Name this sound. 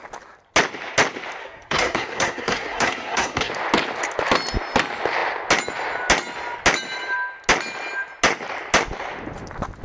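pistol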